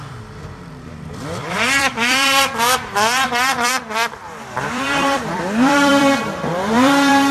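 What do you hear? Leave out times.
Two-stroke mountain snowmobile engines in deep snow.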